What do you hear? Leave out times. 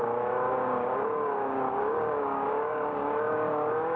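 Off-road race car engine running hard at high revs, heard from on board, its pitch wavering up and down.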